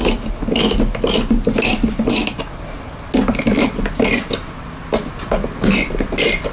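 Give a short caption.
Torx screwdriver backing out the spring-loaded screws of an ATI Radeon 4850 video card's metal heatsink.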